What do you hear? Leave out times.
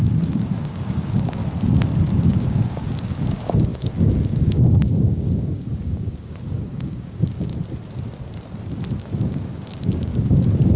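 Thunderstorm.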